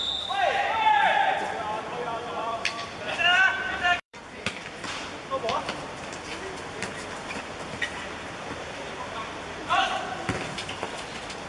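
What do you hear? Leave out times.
Live pitch sound of a football match: players shouting to each other over the steady hum of the ground, with the short thuds of the ball being kicked.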